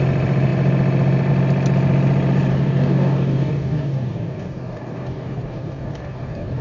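Pickup truck engine and road noise heard from inside the cab: a steady engine hum that drops and fades about halfway through, leaving a quieter rumble.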